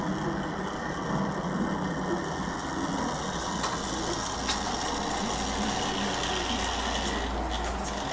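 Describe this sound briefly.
Model train locomotive's small electric motor and gearing running steadily as it hauls a coach along the track.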